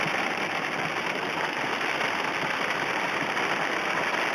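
Heavy downpour on a moving RV, heard from inside the cab: a steady, dense hiss of rain hitting the roof and windshield, mixed with road noise.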